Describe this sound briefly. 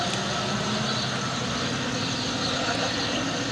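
Electric-converted Ford F-150 driving past.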